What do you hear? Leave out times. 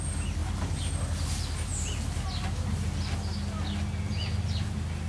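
Small birds chirping over and over in short, quick calls, over a steady low hum.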